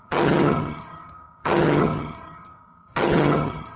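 Three shots from a 9mm Glock 19 Gen 5 pistol fired in an indoor range booth, about one and a half seconds apart. Each shot leaves a short metallic ring.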